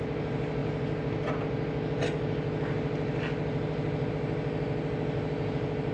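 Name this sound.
machine hum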